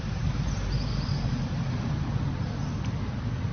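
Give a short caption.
Outdoor ambience.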